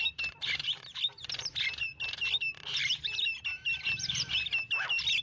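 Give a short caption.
Javan mynas (jalak kebo) chattering noisily: a dense, overlapping stream of short chirping and whistled notes.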